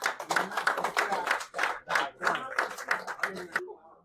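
A small group of people clapping their hands in quick, uneven claps, several a second, with voices mixed in. The clapping stops shortly before the end.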